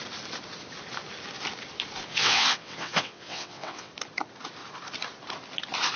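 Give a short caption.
Compact folding camp chair being put together by hand: nylon stuff sack and seat fabric rustling and crinkling, with sharp clicks of the folding poles snapping into the frame's hub.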